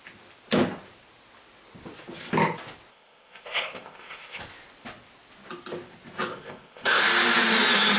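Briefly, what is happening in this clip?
Cordless drill (Craftsman 19.2-volt) boring pocket holes through a Kreg pocket-hole jig into a board.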